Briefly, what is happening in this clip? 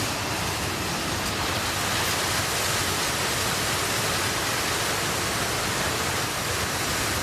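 Combine harvester running while harvesting dry maize: a loud, steady rush of machine noise.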